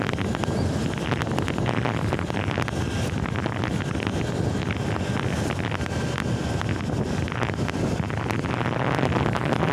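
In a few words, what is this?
vehicle wind noise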